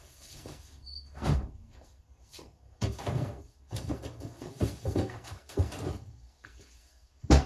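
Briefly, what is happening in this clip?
A series of irregular knocks and thumps of things being handled, like cupboard doors and objects being moved.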